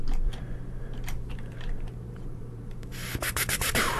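Computer keyboard keys pressed now and then, with a quick run of key clicks near the end, over a low steady hum.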